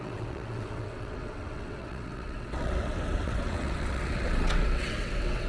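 Trane XR outdoor air-conditioning condensing unit running: a steady hum of its compressor and condenser fan, growing louder about two and a half seconds in. Two light taps near the end.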